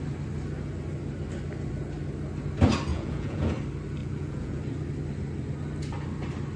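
Steady low hum of a conveyor-belt sushi restaurant's background noise, with a sharp clunk about three seconds in and a softer knock just after.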